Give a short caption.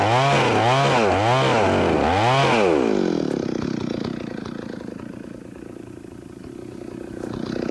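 Two-stroke chainsaw making the back cut through a standing tree, its engine revving up and down over and over as the throttle is worked.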